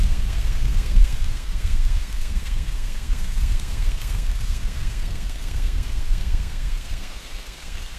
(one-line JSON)
{"title": "Portugal - Poplar leaves in the wind", "date": "2017-08-22 17:00:00", "description": "Poplar leaves in the wind", "latitude": "38.57", "longitude": "-8.12", "altitude": "331", "timezone": "Europe/Lisbon"}